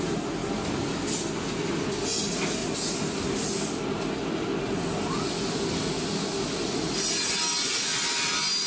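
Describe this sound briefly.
Automatic wood-cutting saw machine running with a steady mechanical hum.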